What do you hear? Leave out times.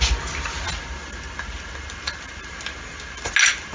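Steel concho dies and a hydraulic bottle-jack press being handled: scattered metal clicks, clinks and knocks.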